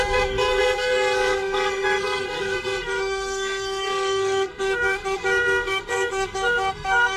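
Car horns honking together in a protest honk-in, with passing cars. For the first four or five seconds a horn is held steadily, then it breaks into short repeated toots.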